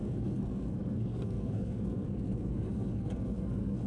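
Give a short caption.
Car driving along a wet road: steady low engine and road rumble, heard from inside the car.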